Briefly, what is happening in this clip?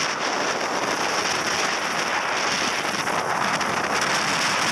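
Steady rushing roar of wind buffeting the microphone over the roar of Niagara Falls, with fine crackling throughout like spray or rain spattering on it.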